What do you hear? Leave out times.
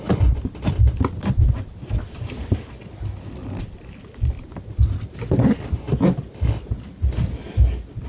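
Slime being squeezed, pressed and stretched by hand, making irregular wet clicks and pops.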